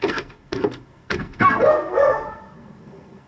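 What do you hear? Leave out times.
A dog barking in play.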